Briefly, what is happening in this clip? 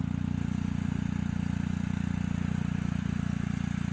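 BMW GS Adventure motorcycle's boxer-twin engine idling at a steady low pitch.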